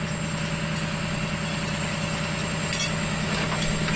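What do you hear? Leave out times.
Truck engine idling steadily with an even low hum.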